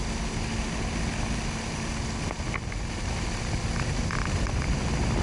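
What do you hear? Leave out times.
Motorboat engine running steadily at speed while towing a barefoot water skier, a low drone with wind buffeting the microphone.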